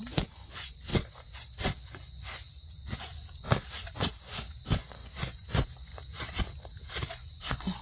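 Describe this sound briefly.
A steady high-pitched drone of insects calling.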